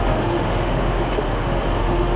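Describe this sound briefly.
Steady hum inside a train carriage standing at the platform: a low drone with a few steady tones from the train's running machinery and ventilation.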